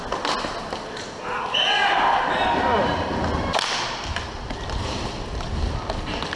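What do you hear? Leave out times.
Roller hockey play heard close up: sticks and puck clacking in many sharp knocks over the rink noise, with players shouting now and then.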